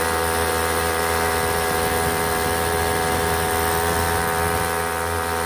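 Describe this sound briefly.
Hangkai 3.5 hp two-stroke outboard motor running steadily at a constant fast speed.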